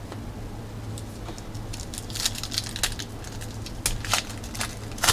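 Foil wrapper of a trading-card pack being handled and torn open: faint crinkling, with a run of sharp crackles in the second half, over a low steady hum.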